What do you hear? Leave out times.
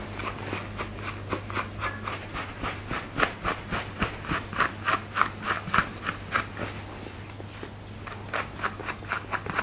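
Slicker brush strokes through a toy poodle's curly coat.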